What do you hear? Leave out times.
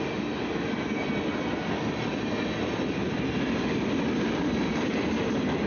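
Freight train of boxcars rolling past, a steady loud rumble of steel wheels on the rails.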